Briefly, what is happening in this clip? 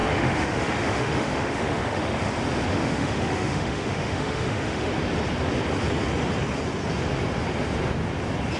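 A Class 31 diesel-hauled Network Rail test train runs into the station, its coaches rolling past with a heavy rumble. Later the wheels click over the rail joints and steady squealing tones set in as the train slows.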